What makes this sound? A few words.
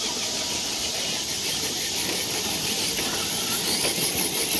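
RC car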